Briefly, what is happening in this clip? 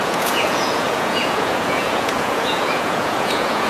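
Outdoor park ambience: a steady hum of distant city noise with short bird chirps and calls scattered throughout.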